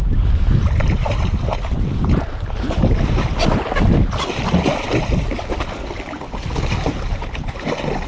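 Wind rumbling on the microphone over water splashing against a kayak, as a hooked lake trout thrashes at the surface and is scooped into a landing net.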